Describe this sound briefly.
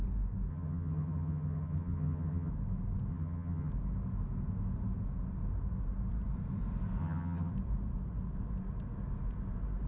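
Steady low rumble of a car driving along a wet road, engine and tyre noise.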